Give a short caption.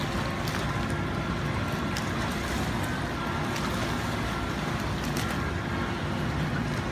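Steady wind on the microphone over choppy harbour water lapping.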